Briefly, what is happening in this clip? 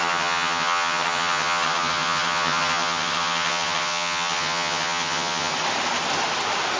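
Accurascale Class 92 model locomotive running its train at about a third speed: a steady rolling rattle of the coach and wagon wheels on the track. The locomotive's motor itself is quiet, running smoothly after its decoder's back-EMF was set up.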